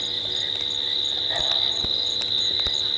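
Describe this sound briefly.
Steady high-pitched night chorus of crickets, with frogs calling faintly in the background.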